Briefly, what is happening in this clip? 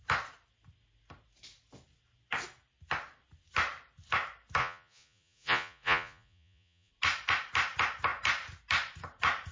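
A knife chopping on a cutting board.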